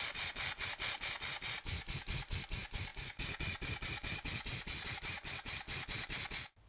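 Aerosol spray can of varnish giving a fast, even, pulsing hiss, about five pulses a second, which cuts off suddenly near the end.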